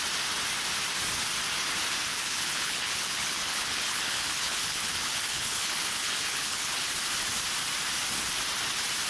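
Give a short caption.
Fiber laser tube cutting machine cutting steel tube: a loud, steady hiss.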